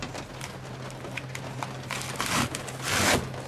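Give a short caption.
Sheet of foil-faced EZ-Cool foam insulation crinkling and rustling as it is handled.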